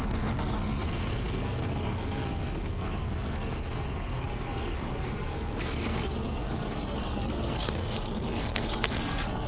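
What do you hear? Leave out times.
A Mercedes-Benz CLS 350 CDI's 3.0-litre V6 diesel, heard inside the cabin under hard acceleration with the automatic in drive: a steady low engine drone rising in pitch, mixed with road and wind noise.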